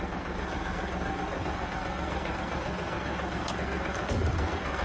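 Hino Profia tractor's diesel engine idling steadily, with a short click just before three and a half seconds in and a loud clunk about half a second later, while the trailer is being uncoupled.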